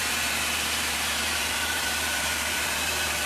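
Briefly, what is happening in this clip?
Engine of a 1994 Ingersoll-Rand T3W water-well drill rig running steadily at idle during a test run.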